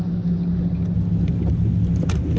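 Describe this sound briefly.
Boat's outboard motor running at a steady idle, a low even hum.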